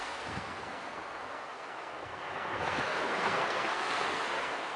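Sea surf: small waves breaking and washing up the beach, with some wind buffeting the microphone. The wash dips a little in the first half and swells louder about three seconds in.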